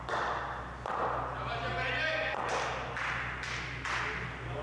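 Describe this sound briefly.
A series of sharp thuds, about six or seven over the stretch, each ringing out with a long echo in a large, bare warehouse hall, over distant voices and a steady low hum.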